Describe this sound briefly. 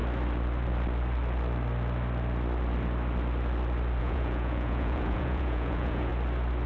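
Radio-controlled model plane's motor and propeller running steadily in flight, with wind rush, heard loud through the plane's onboard camera microphone.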